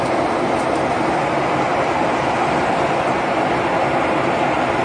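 Steady cabin noise of a jet airliner in flight, heard from inside the cabin: a constant, even rush of engines and airflow.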